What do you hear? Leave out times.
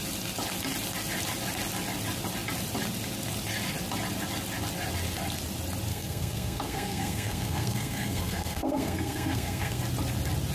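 Ground onion and garlic sizzling in hot oil in a nonstick wok, stirred with wooden chopsticks that click and scrape against the pan now and then.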